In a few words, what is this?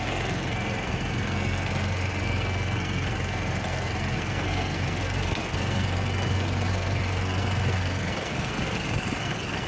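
engine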